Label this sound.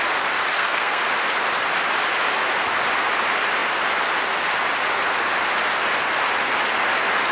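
applause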